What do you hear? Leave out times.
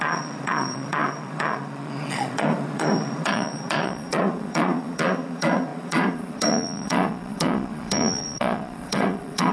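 A hand hammer repeatedly striking a steel pin on a lowboy trailer's neck, driving it into place.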